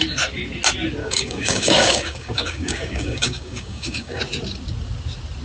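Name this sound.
scissors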